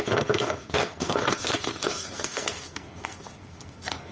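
A printed paper sheet being handled and set aside, with crinkly rustling and small handling clicks of paper and plastic; the rustling dies down after about three seconds.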